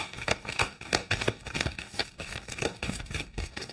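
A deck of oracle cards being shuffled by hand, with a quick, irregular run of card slaps and flicks.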